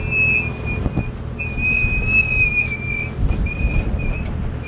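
First-generation Ford Raptor pickup crawling over rocks: a low engine and tyre rumble under a high, wavering squeal that breaks off and comes back several times.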